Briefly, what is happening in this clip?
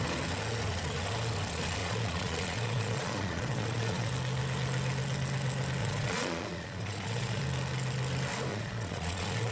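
Two drag racing cars' engines idling with a lumpy, uneven beat at the starting line and blipped a few times.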